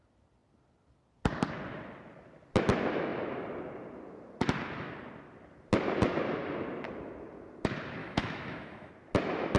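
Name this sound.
fireworks cake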